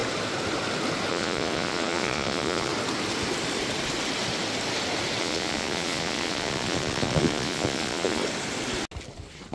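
Shallow mountain creek running over rocks, a steady rushing of water, with a few faint knocks near the end. It cuts off abruptly about nine seconds in, leaving a much quieter stretch.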